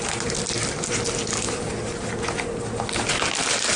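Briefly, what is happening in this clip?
Small steel socket cap screws and keys clinking against each other as they are handled and slipped into a plastic zip bag, with the plastic crinkling.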